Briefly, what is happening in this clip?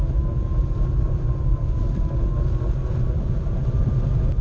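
Onewheel electric board's hub motor whining, its pitch slowly rising and falling as the speed changes. Under it runs a steady rumble of the tyre rolling over grass and wind on the microphone.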